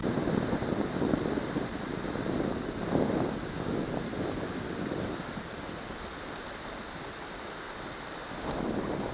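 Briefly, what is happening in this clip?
Wind on the microphone, rising and falling in gusts over a steady hiss.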